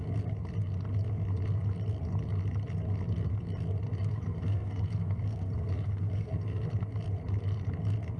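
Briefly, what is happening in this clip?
Steady low rumble of wind and road vibration picked up by a camera mounted on a moving bicycle.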